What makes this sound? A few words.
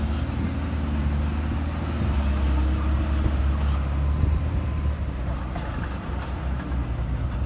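construction machinery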